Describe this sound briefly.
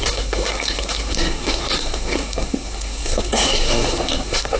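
Close-miked eating sounds from a seafood boil of mussels, potatoes, eggs and corn in sauce: biting and chewing with many short wet smacks and clicks.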